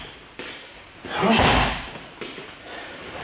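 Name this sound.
kicks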